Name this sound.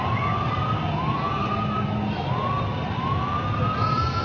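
crowd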